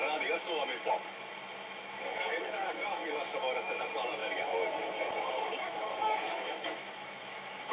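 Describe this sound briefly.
Finnish talk from a radio in the room, continuous and thin-sounding, with no bass or treble.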